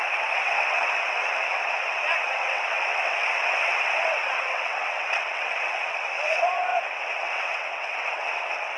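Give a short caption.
Steady rush of whitewater rapids churning around a raft, with small splashes now and then.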